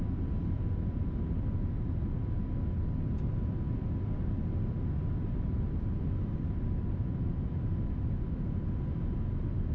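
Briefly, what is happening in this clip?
Steady cabin noise inside a Boeing 787-9 airliner descending toward landing: a loud, even low rumble of airflow and engines with a thin, steady whine running through it.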